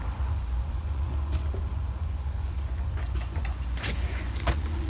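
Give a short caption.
Low, steady rumble of 2020 Ford Explorer police SUVs idling and pulling around in the street.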